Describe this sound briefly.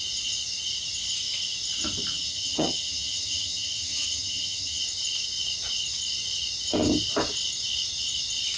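Steady chorus of night insects trilling in high, pulsing tones.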